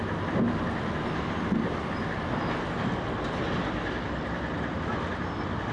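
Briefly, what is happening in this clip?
Heavy diesel log-handling machinery, a Kalmar RTD1623 log stacker, running and working.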